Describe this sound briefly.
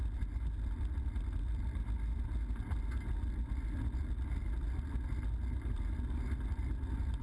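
Steady wind buffeting the microphone of a GoPro on a moving bicycle, a loud low rumble.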